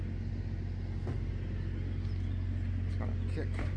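Semi truck's diesel engine idling, a steady low drone, with a few faint clicks over it.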